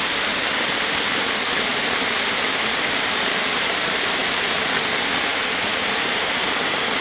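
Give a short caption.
Heavy rain falling steadily on a plastic tarp overhead and on the forest around it.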